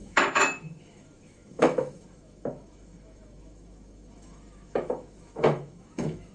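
Kitchenware handled on a counter: a string of short knocks and clinks from a bowl and a plastic oil bottle as cooking oil is poured into the bowl, with a quiet gap of about two seconds in the middle.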